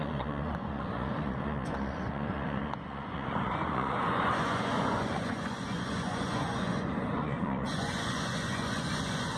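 Two BNSF diesel-electric locomotives running as they haul a unit train of hopper cars closer, heard as a steady noisy drone that swells about three and a half seconds in.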